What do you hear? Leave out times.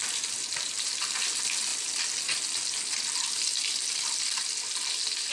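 Masala-coated halved boiled eggs sizzling steadily in hot oil in a small frying pan as they are turned over with a spoon, with many small crackling pops.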